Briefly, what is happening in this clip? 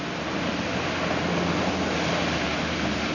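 Six-wheeled Trekol all-terrain vehicle running through deep mud and water: a steady engine hum under continuous churning and splashing.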